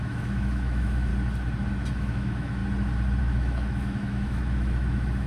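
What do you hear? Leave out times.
KiHa 47 railcar's original DMF15HSA diesel engine idling while the train stands still, heard inside the passenger cabin.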